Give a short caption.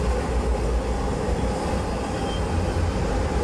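Double-stack intermodal freight train's container well cars rolling past close by: a loud, steady rumble and clatter of steel wheels on the rails, with a faint steady tone running over it.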